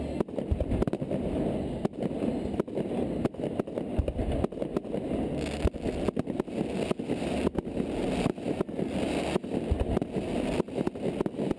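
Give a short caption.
Fireworks display: aerial shells bursting overhead in quick succession, a continuous run of bangs with no pause.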